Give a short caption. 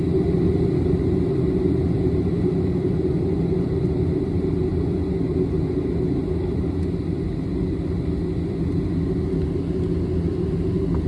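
Jet airliner's engines at taxi power, heard from inside the passenger cabin as a steady low rumble with a faint high whine.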